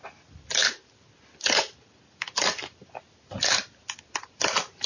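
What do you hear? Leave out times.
Hands squeezing and pressing a large tub of glossy slime, making sharp pops and clicks as trapped air bursts. The pops come irregularly, some singly and some in quick runs.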